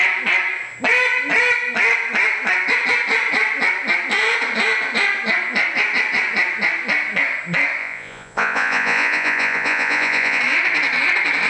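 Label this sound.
duck call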